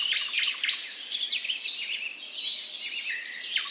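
Several songbirds singing at once: a dense dawn chorus of quick, high chirps and short trills overlapping throughout.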